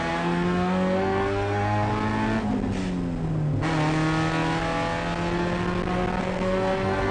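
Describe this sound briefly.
Spec Miata race car's four-cylinder engine heard from inside the cockpit, pulling hard with its pitch climbing steadily.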